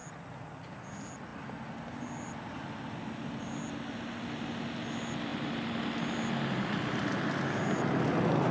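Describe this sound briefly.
Train on the JR Tokaido Line running across a long steel truss railway bridge.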